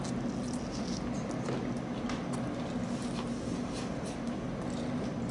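Close-up chewing and lip-smacking of a mouthful of BLT sandwich: many soft, wet mouth clicks, one sharper about one and a half seconds in, over a steady low hum.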